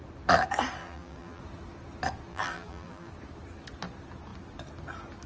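A woman burping up gas from gulped Sprite: a loud burp about half a second in, then two shorter, weaker burps near two and a half seconds in.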